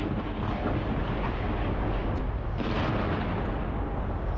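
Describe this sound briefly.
Skyscraper New Year fireworks display going off in a continuous barrage of booms and crackling over a constant low rumble.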